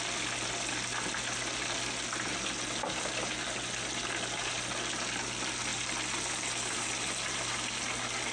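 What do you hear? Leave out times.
Chicken pieces deep-frying in hot oil in an open aluminium pressure-cooker pot, a steady sizzle throughout.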